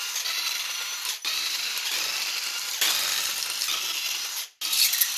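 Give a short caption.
Cordless power tool driving a socket on a long extension, spinning out the cylinder head bolts of a Mercedes M271 four-cylinder engine.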